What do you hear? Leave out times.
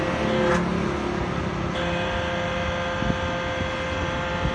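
Homemade truck tyre press's hydraulic pump motor running steadily with a whine.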